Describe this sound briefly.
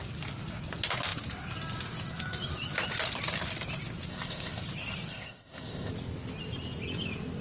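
Freshly caught small fish flapping and flopping on bare dirt after being tipped out of a bamboo fish trap.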